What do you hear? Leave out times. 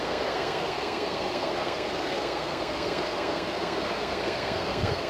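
A shallow forest river rushing over rocks in riffles, a steady, even rush of water.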